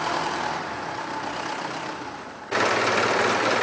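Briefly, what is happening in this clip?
UTB 650 tractor's diesel engine running with a steady clatter, heard in several takes that switch abruptly.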